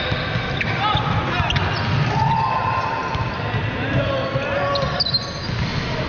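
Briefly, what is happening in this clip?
Basketball being dribbled on a hardwood court, with short high squeaks of sneakers and players' shouts, all echoing in a large hall.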